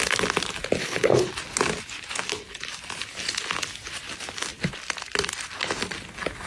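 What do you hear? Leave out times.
Blocks of gym chalk crushed and crumbled between the fingers among loose chalk powder: a continuous dry crunching and crackling made of many small snaps.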